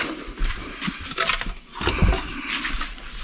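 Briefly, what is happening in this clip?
Handling noise from leather shift boots being carried and moved about a car's centre console: scattered light clicks, taps and rustles.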